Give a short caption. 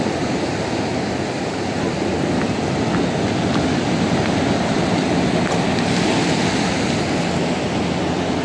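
Ocean surf washing onto a sandy beach: a steady rush of breaking waves.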